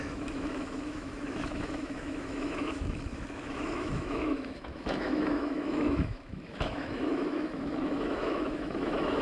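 Mountain bike rolling fast down a dirt trail: a steady buzz with rushing noise, and a few knocks from bumps around the middle.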